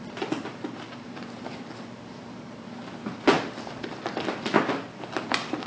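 A cat's paws scrabbling and thumping on the floor as it spins chasing its tail: scattered short knocks and scuffs, busiest in the second half.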